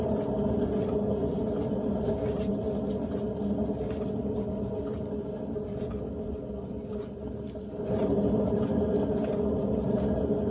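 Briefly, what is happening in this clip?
Electric paint spinner's motor running steadily, turning the canvas.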